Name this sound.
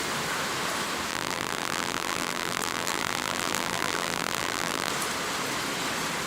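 rain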